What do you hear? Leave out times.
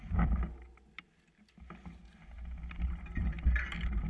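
Mountain bike rolling over a rough dirt trail, heard through a bike- or helmet-mounted action camera: heavy wind noise on the microphone with frequent knocks and rattles as the bike hits bumps.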